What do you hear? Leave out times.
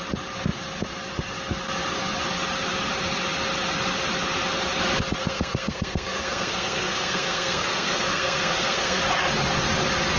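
Vacuum running steadily with a constant hum, its hose nozzle set beside the entrance of an underground yellow jacket nest to suck up the wasps. Three short runs of quick, evenly spaced sharp clicks cut through the running noise.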